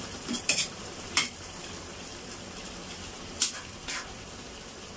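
Metal ladle stirring chicken feet stew in a steel pan, clinking sharply against the pan four times, over a steady low sizzle from the pan.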